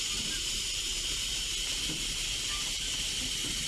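Steady hiss of steam escaping from a miniature live-steam locomotive, even and unbroken.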